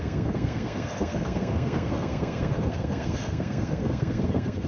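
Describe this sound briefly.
Passenger train running along the track: a steady, loud rumble and rattle of wheels and carriages on the rails.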